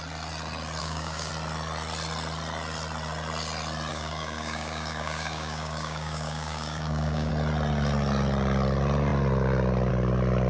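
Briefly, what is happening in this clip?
Diesel tractor engine running hard.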